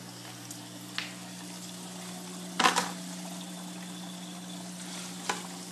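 Aquarium pumps humming steadily under a hiss of running, bubbling water from the tank's circulation. A few soft knocks from handling, the loudest about two and a half seconds in.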